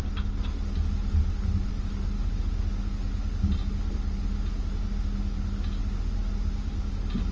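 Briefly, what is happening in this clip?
A tow vehicle running and rolling slowly across a gravel lot with an empty boat trailer behind it: a steady low rumble with a faint hum and scattered light clicks and rattles.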